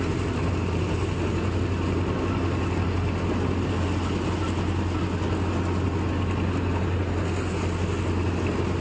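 Farmtrac 6055 four-cylinder diesel tractor engine running steadily with a deep, even hum, driving a Panesar TMC 800 tractor-mounted combine harvester while it threshes soybeans.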